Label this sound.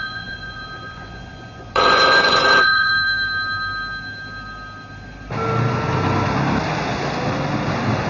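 telephone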